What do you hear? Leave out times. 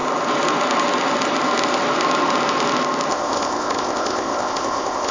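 Stick (shielded metal arc) welding arc crackling and hissing steadily as the electrode burns.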